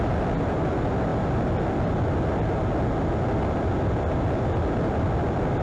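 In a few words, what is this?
RC plane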